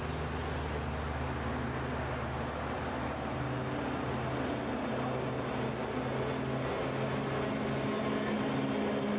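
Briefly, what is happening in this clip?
Diesel-hauled freight train running.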